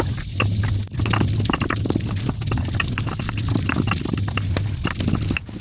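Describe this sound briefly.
Stone pestle crushing and grinding chillies, shallots and garlic on a flat stone cobek mortar: repeated knocks and scrapes of stone on stone.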